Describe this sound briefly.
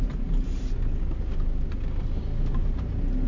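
A Nissan car driving, heard from inside the cabin: a steady low engine and road rumble whose pitch shifts a little with speed, with a few light knocks.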